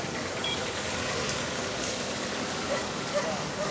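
Outdoor street ambience: a steady hum of traffic with faint voices of people talking.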